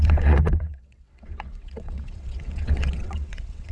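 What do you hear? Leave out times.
Shallow seawater sloshing and splashing around someone wading, with a heavy low rumble of water and handling on the microphone.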